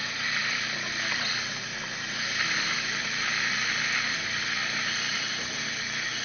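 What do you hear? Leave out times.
Jura Z8 super-automatic espresso machine brewing a latte: the pump and milk system run with a steady hiss while espresso and frothed milk pour into the glass at once.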